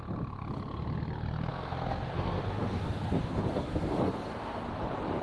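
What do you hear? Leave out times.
Motorcycle engine running on the move, picked up by an action camera's microphone with wind noise.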